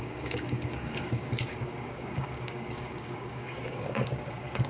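Handling noise from a phone being fitted onto a tripod: scattered light clicks and taps, with one louder knock about four seconds in.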